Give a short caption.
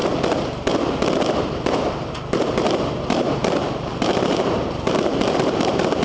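Aerial fireworks display going off overhead: rapid, loud bangs and crackling bursts.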